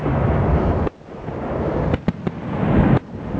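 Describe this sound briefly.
Aerial fireworks shells bursting: loud booms and crackling.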